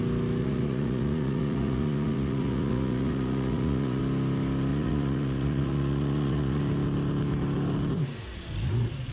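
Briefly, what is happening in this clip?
Turbocharged drag car engine held on the transbrake against a 4,400 rpm rev limiter, running loud and steady at one speed while the torque converter slips and heats up, with a high whine climbing slowly.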